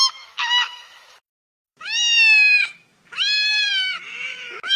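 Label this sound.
flamingo, cat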